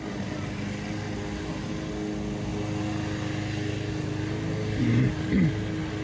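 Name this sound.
motor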